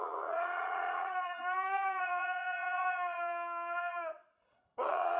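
A dog howling: one long howl held at a nearly steady pitch for over four seconds, then after a short pause a second howl that cuts off suddenly.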